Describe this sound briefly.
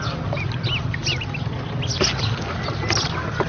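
A group of ducklings peeping, many short high peeps overlapping throughout, with small splashes as they paddle in shallow water in a plastic tub.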